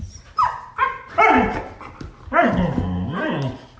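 Husky barking: a few short barks in the first second and a half, the loudest about one and a half seconds in, then a longer drawn-out call with wavering pitch near the end.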